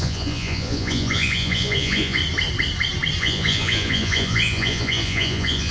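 A bird calling in a quick, even series of short high chirps, about four a second, starting about half a second in and lasting several seconds, over a low steady background rumble.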